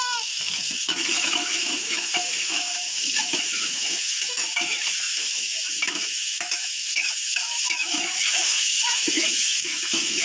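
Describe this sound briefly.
Potato wedges and spices sizzling in hot oil in a pressure cooker, with a metal ladle scraping and clinking against the pot as they are stirred.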